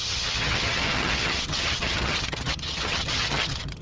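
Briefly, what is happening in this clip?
Loud wind noise buffeting the microphone on a Ducati motorcycle at speed, a dense rushing roar that swells and dips briefly a few times.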